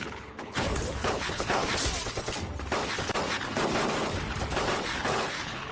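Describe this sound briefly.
Heavy, sustained gunfire: many rifle and submachine-gun shots overlapping in rapid succession.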